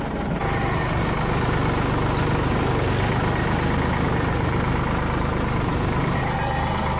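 Farm tractor's diesel engine running steadily under way, a low, even engine drone.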